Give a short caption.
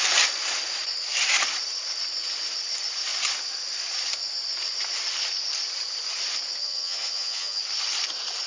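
Steady high-pitched insect chirring, with a handful of short knocks or rustles over it.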